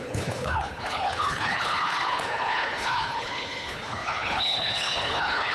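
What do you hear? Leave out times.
Indoor volleyball rally on a hardwood gym court: the ball being struck and athletic shoes squeaking on the floor, mixed with players and spectators calling out, all echoing in the large hall.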